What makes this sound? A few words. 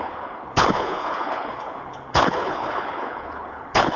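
pistol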